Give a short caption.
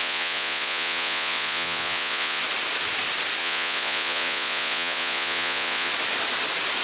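Waterfall rushing: a steady, even roar of falling water that does not change.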